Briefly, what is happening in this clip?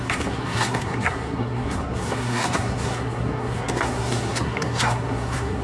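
Paper pages of a hardcover picture book being turned and handled: a scattering of soft rustles and page flicks over a low steady hum.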